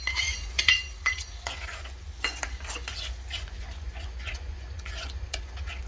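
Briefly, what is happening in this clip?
Metal spoon stirring and clinking against a metal cooking pot.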